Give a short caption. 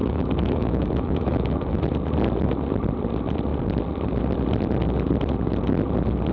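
Wind rushing over the microphone of a bike-mounted action camera as a road bike travels at about 30 mph.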